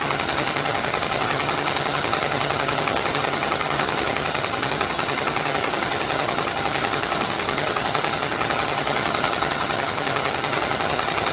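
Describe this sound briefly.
CNY E900 computerized embroidery machine stitching at speed, a fast, even needle clatter, on a test run after its mainboard was replaced.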